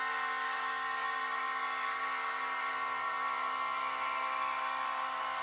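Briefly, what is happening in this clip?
Model train locomotive's sound system blowing a chorded train horn in three blasts: a long one, a short one.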